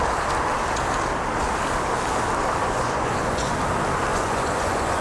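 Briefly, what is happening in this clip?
Steady outdoor background noise of wind and distant traffic, with a few faint short hisses from a spray-paint can.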